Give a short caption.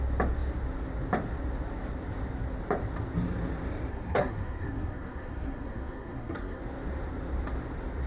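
Kitchen knife chopping a hard-boiled egg on a cutting board.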